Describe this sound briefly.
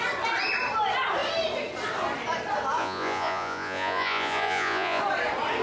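Many voices, adults and children, talking and calling over one another, with no clear words standing out.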